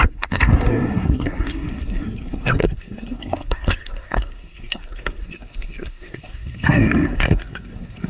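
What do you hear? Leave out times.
Water sloshing, gurgling and bubbling around an underwater camera as a freediver moves through the sea.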